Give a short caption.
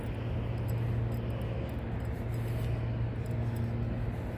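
Steady low engine hum with a faint hiss above it, holding even without rising or falling.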